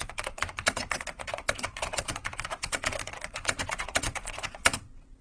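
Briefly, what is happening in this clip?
Fast, continuous typing on an Ortek MCK-142Pro keyboard with Alps SKCM White switches whose click leaves have been removed, making them linear.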